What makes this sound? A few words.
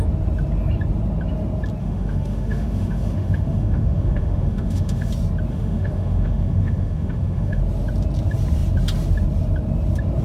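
car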